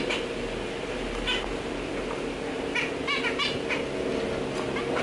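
Zebra finches giving short calls, about ten in all, with several in quick succession a little past halfway.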